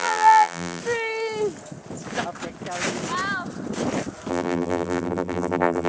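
Children's high-pitched shouts while sledding, two calls in the first two seconds and another around the middle, then a steady rush of wind on the microphone through the second half.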